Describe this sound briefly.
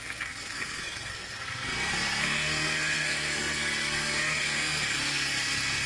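Quad bike (ATV) engine running under way across sand, its pitch shifting several times with throttle and gear changes, over a steady hiss of wind noise.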